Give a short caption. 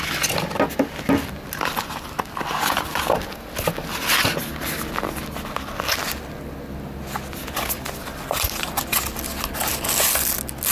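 Handling of a small cardboard box and its packaging: scattered taps and clicks of card flaps being opened.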